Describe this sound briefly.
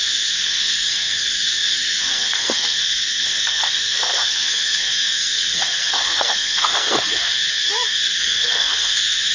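Steady high-pitched chorus of frogs and insects, with irregular short clicks and knocks scattered through it.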